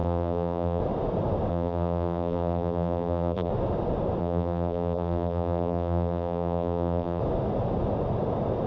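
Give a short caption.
Waterfall: a steady, unbroken rush of falling water, heaviest in the low and middle range.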